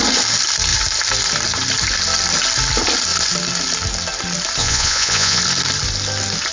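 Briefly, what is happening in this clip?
Chopped onions sizzling in hot oil and ghee in a non-stick pot, stirred with a wooden spatula that scrapes and taps against the pan.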